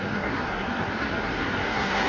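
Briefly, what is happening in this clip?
A car driving along, with steady road and tyre noise and engine hum.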